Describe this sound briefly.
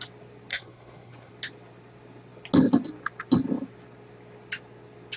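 Scattered clicks and clinks of metal utensils, tongs, kitchen scissors and a ladle, knocking against bowls and a metal stew pot.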